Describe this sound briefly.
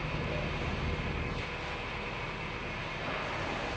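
2002 Nissan Frontier's 3.3-litre V6 engine idling steadily, a low even rumble.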